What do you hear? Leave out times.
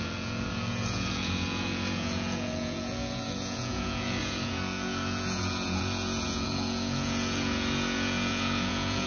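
Small engine of a motor grass cutter running steadily with the throttle open, holding about the same speed throughout.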